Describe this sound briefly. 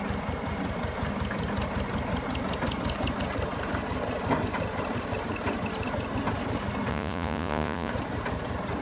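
Volvo T 230 tractor engine running steadily, an even, rapid beat that does not change pace.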